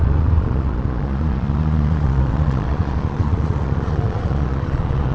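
Small Yamaha motorcycle engine running at low speed with road and wind noise as the bike rolls slowly over rough ground. The engine note eases off about halfway through as the bike slows.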